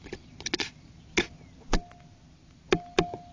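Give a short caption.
Woodpecker pecking its bill directly against a camera housing, close up. Sharp knocks come in quick bursts of several strikes with short pauses between bursts.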